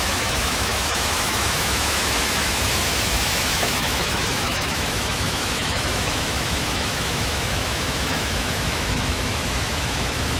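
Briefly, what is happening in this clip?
Steady rush of falling water, an even hiss with no breaks.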